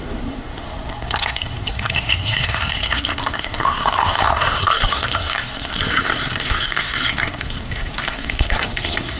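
Coffee poured from a glass coffee-maker carafe into a mug: a steady splashing pour that starts about a second in and stops just before the end.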